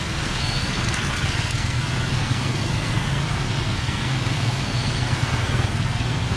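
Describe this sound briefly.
Road traffic in the rain: a steady hiss of rain over the low drone of passing vehicle engines.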